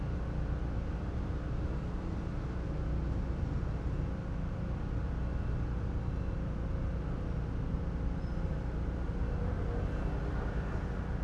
Nanzih District, Kaohsiung - Traffic Noise
Traffic Noise, Sony PCM D50